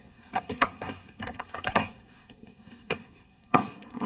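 Kitchen utensils and dishes handled on a countertop: a run of light clicks and scrapes, then a few sharp knocks near the end.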